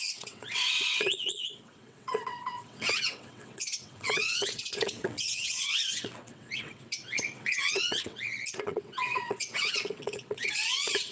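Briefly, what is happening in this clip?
A group of lovebirds chattering: a dense stream of high-pitched chirps and squeaks, many of them sliding up and down in pitch.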